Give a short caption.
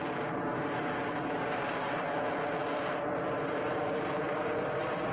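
General Dynamics F-16AM Fighting Falcon jet fighter flying a display, its Pratt & Whitney F100 turbofan giving a loud, steady jet roar.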